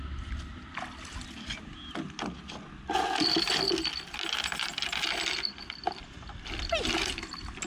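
Water splashing and sloshing around a bamboo raft as it is brought in to the bank and moored, with handling noise from the mooring line. The noise swells loudest for a couple of seconds about midway and comes again briefly near the end.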